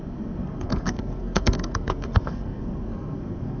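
Typing on a computer keyboard: a short, uneven run of keystrokes, a few about a second in and a quicker flurry around two seconds in.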